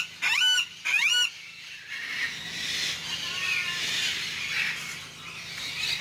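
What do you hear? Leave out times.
Parrots and other aviary birds calling: a steady chatter of chirps and squawks.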